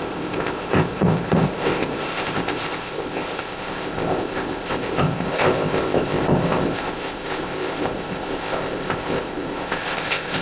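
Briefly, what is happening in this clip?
Cloth rag rubbing and buffing paste wax on a steel hand-saw blade: intermittent rustling with scattered small clicks and knocks.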